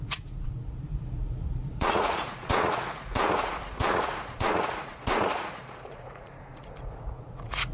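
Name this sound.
pistol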